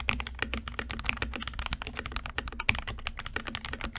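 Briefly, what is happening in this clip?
Fast typing on a mechanical keyboard with stock, unlubricated Akko V3 Cream Yellow linear switches: dense runs of keystrokes.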